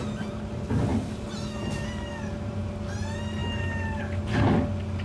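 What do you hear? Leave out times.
Tiny kittens mewing: several thin, high mews.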